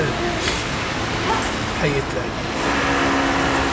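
Steady noise of street traffic, with one short spoken word about two seconds in.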